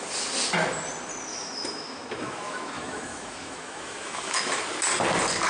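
Inside a Kone EcoDisc elevator car with its doors shut: quiet, with a soft knock about half a second in and a faint high whine soon after. Then a cluster of clicks and rustles near the end.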